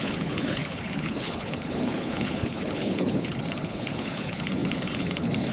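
Wind rumbling and crackling on the microphone, over the low, steady running of a sailboat's engine as it motors slowly.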